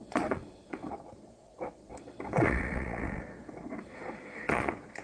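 Scissors snipping through a clear plastic blister tray: a handful of sharp snips with the plastic crackling between them. The loudest snip comes near the end.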